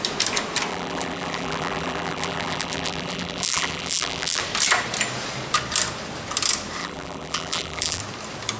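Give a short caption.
A ratchet wrench on a socket extension clicks in short irregular runs as camshaft bearing cap bolts on a Toyota 3S-FE cylinder head are snugged down.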